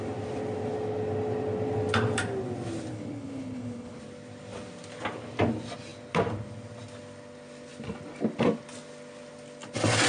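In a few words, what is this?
oven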